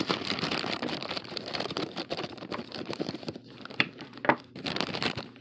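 Plastic mailer pouch crinkling and rustling as it is handled and pulled open, with two sharp clicks about four seconds in.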